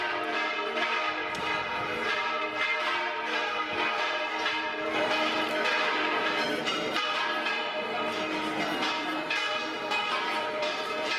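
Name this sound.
church bell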